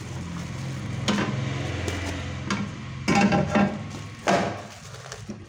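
Cling film rustling and crinkling as a set chocolate slab is lifted and turned out of an aluminium tray, with a single sharp clack of the metal tray about four and a half seconds in, the loudest sound.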